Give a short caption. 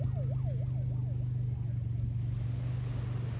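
Quad bike engine running with a steady low drone that slowly fades as it moves away.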